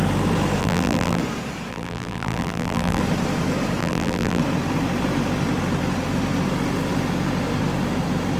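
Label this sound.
backhoe loader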